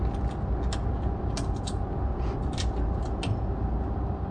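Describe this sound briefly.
Jackdaw pecking at its food.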